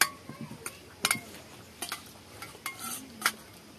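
Hands eating water-soaked rice from stainless steel bowls, with several sharp clinks of fingers and rings knocking against the steel.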